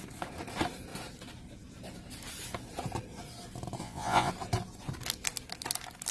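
Cardboard book mailer being handled and opened by hand: flaps rustling and scraping, with short crackles and clicks as the comics inside are slid out. The sharpest snap comes about four and a half seconds in, and a run of quick clicks follows toward the end.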